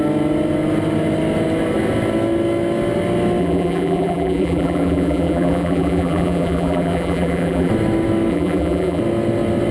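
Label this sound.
car engine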